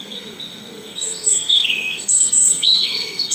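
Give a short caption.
Songbirds singing.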